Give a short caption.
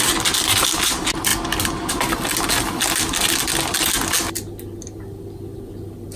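Chopsticks stirring sticky natto in its foam tray, a fast, irregular run of light clicks against the tray.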